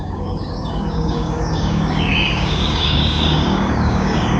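Steady background noise with a low hum and scattered faint high chirps of birds.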